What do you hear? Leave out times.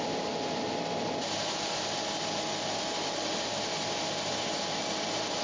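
KÜNDIG Brilliant wide-belt sander running with its dust extraction while sanding teak plank flooring: a steady rushing noise with a steady whine and a low hum through it. The noise changes character abruptly a few times.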